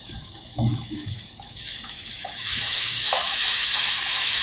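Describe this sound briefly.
Beaten eggs sizzling in hot oil on a flat iron tawa, with scattered light clicks and scrapes of a spatula.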